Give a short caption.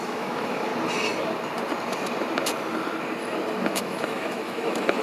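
Norfolk Southern double-stack intermodal freight train rolling past: a steady rumble of wheels on rail, broken by sharp, irregularly spaced clicks.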